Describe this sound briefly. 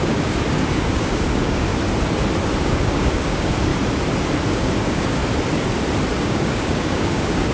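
River rushing through whitewater rapids: a steady, unbroken rush of water like white noise, even in level throughout.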